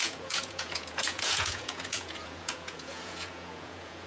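Crinkling and crackling of a stiff clear plastic wrapper and clamshell tray being pulled open by hand, a rapid run of sharp crackles loudest about one and a half seconds in and dying away after about three and a half seconds.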